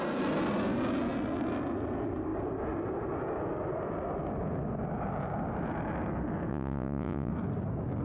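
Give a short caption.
An F-22 Raptor's twin Pratt & Whitney F119 turbofans run in afterburner during a display pass, giving loud, continuous jet noise.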